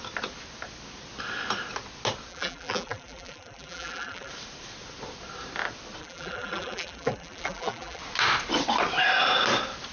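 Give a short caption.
Scattered sharp clicks and taps of a metal snap-on watch case back being pressed and worked by hand against a Timex quartz watch case.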